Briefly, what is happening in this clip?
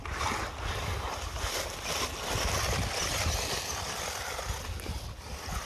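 WLToys 12427/12428 RC crawler driving over beach pebbles, its tyres giving a rough, uneven crunching, with wind rumbling on the microphone.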